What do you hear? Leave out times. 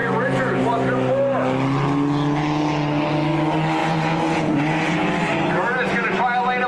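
Several sport compact race cars racing on a dirt oval, their engines running hard. The engine pitch rises and falls over and over as the drivers get on and off the throttle through the turns.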